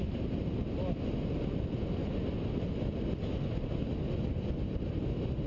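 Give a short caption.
Car driving on a town street, picked up by a microphone on the bonnet: low engine hum, tyre and road noise, and wind rumble.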